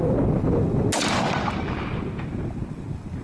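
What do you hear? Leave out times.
Ruger AR-556 semi-automatic 5.56 mm rifle fired from a bench rest.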